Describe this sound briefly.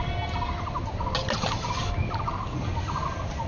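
Chickens clucking over and over in short calls, with two sharp clinks of a steel ladle against a steel bowl.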